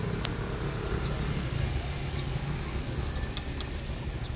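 Low steady engine rumble, with a sharp click about half a second in and a few short high chirps.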